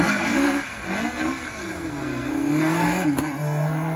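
Rally-prepared Mk2 Ford Escort launching from the start line: the engine is held at high revs, then the car accelerates away through the gears, its pitch climbing and dropping back at each change. There is a sharp crack about three seconds in, and the sound cuts off suddenly near the end.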